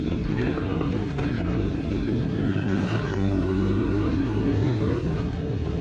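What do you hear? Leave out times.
Off-road racing engine running hard and revving up and down continuously as it is ridden around the course, heard up close, with a few short clatters along the way.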